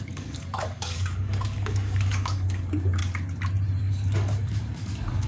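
A hand swishing and splashing sugar water in a large stainless steel bowl, stirring to dissolve the sugar, with irregular sloshes and light knocks against the bowl. A steady low hum runs underneath, growing louder about half a second in.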